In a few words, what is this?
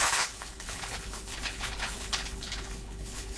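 plastic packaging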